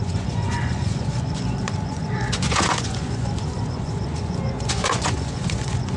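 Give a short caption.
Hands crushing dry, dusty dirt clods: irregular gritty crunches and cracks as the lumps break, with soft crumbling as loose dirt sifts through the fingers.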